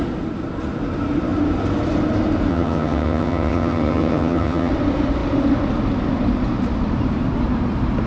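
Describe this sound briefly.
City street traffic noise: motor vehicles running past steadily.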